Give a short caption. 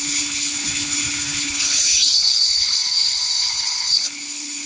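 A drill running with a steady whine and hiss as it drills holes in a metal siren housing. Its pitch sags briefly a few times as the bit bites.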